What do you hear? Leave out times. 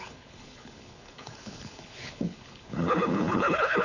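A mare whinnying.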